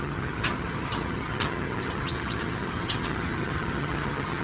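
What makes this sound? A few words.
bird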